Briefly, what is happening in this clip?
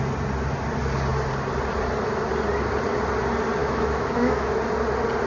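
Honeybees buzzing steadily in flight around a hive box, a continuous even hum.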